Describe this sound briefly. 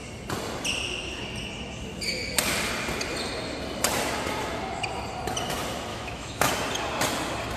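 Badminton rackets striking the shuttlecock in a doubles rally.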